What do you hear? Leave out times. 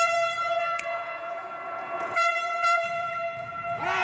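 An air horn sounding in groups of short, steady, single-pitch blasts.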